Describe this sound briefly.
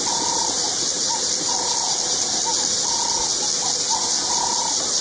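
Insect chorus in the African bush: a steady, unbroken high-pitched shrill.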